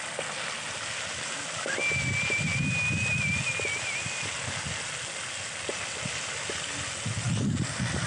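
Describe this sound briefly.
Red sauce hitting a hot steel wok of frying garlic.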